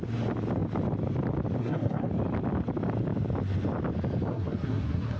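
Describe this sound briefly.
Benelli TRK 502 X's parallel-twin engine running under way, with wind buffeting the microphone.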